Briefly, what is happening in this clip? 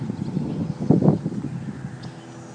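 Roadside traffic.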